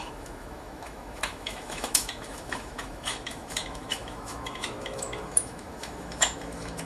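Irregular small clicks and taps of a screwdriver and plastic and metal parts being handled as the LCD screen assembly of a Sony PMW-EX3 camcorder is taken apart, a few a second. A faint low hum comes in near the end.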